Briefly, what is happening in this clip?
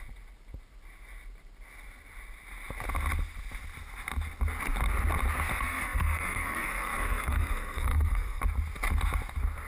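Snowboard sliding and carving through snow, with wind buffeting the helmet camera's microphone as a low rumble.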